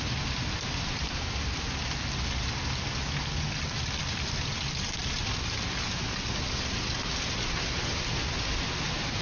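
A steady hiss with scattered light ticks and patter, like rain or rustling leaves.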